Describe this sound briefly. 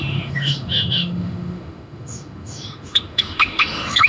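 Striated grassbird singing.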